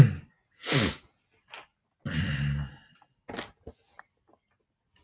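A man's sigh, falling in pitch, then a breathy exhale and a short low hum in the throat, followed by a few small clicks.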